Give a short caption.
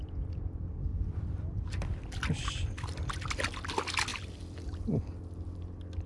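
A hooked black sea bream splashing at the water surface as it is scooped into a landing net.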